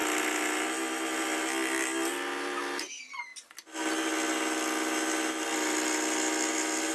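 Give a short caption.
Electric scroll saw running with a steady buzz as its blade cuts through a thin board.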